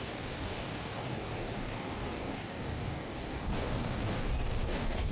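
Steady rushing outdoor noise. About two-thirds of the way in it jumps louder and a low rumble joins it, and it cuts off abruptly near the end.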